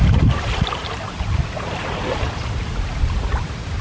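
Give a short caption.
Shallow river water running with a steady faint wash.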